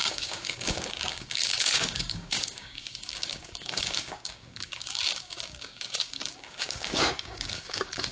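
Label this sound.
card wrapper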